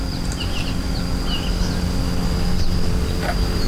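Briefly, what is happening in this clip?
Shallow muddy water sloshing and trickling as hands grope through it along the bottom.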